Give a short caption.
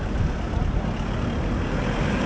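City street traffic with wind buffeting an action camera's microphone.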